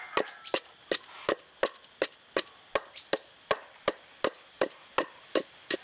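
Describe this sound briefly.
Wooden pestle pounding a chili and herb paste in a large wooden mortar.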